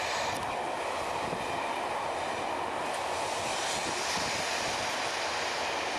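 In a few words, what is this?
train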